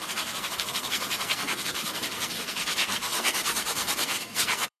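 Dry cloth rag rubbed briskly back and forth along a steel chisel, wiping off dried metal polish, in quick, even strokes. The rubbing cuts off suddenly near the end.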